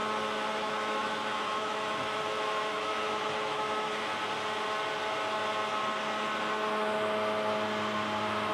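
A steady machine hum made of several constant tones over a faint hiss, holding level without change.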